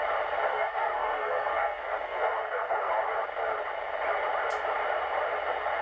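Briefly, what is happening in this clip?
Ham radio transceiver receiving a weak, fading 2 m FM echolink signal.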